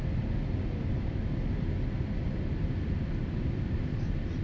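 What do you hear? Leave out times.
Steady low rumble of a Boeing 787-8's GE GEnx engines and the rushing airflow, heard inside the cabin during descent, with a faint steady whine running through it.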